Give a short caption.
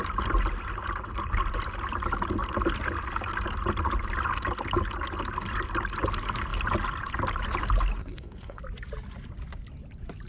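Sit-on-top kayak being paddled with a double-bladed paddle: steady splashing and trickling of water off the blades and along the hull, over a low rumble.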